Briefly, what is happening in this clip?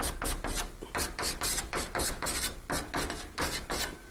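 Chalk writing characters on a blackboard.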